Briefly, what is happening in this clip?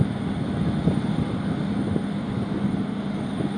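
Steady mechanical drone with a constant low hum, from machinery around a parked airliner on the apron, with wind buffeting the microphone and a faint murmur of voices.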